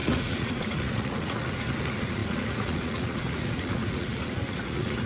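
Bhatura deep-frying in hot oil in a pan: a steady bubbling sizzle, with a few faint taps of a slotted spoon.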